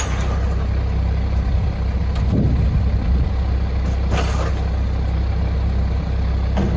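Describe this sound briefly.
Mack MR garbage truck's diesel engine running and revving as it moves and stops, with a few sharp bangs as recycling is handled at the rear loader.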